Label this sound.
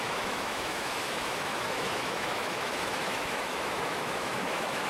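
ocean waves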